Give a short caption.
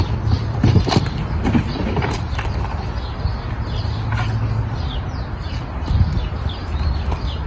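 Gear being unloaded from a car's hatchback.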